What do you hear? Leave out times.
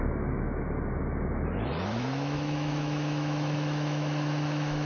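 1968 Wadkin overhead router cutting wood, a dense chip-cutting noise.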